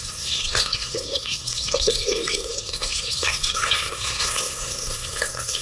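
Halibut fillets sizzling and crackling in hot fat in a skillet as they are turned over with metal tongs, the tongs clicking against the pan a few times.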